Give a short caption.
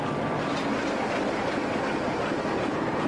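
Class 25 diesel locomotive running light engine, its Sulzer six-cylinder diesel engine growing steadily louder as it approaches and passes close by.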